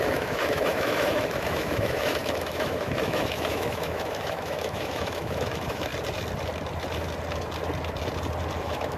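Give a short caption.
A plastic ice-fishing sled dragged across snow-covered ice with a steady scraping hiss, fading as it is pulled away.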